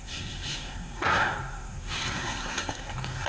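Paper transfer sheet of a vinyl decal rustling as it is handled and pressed by hand against a sheetrock wall. There is a loud sudden rustle about a second in and a sharp click near the end.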